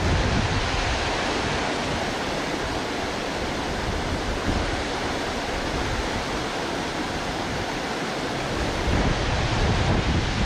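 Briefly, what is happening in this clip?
Steady rush of water pouring over a low concrete weir into the pool below.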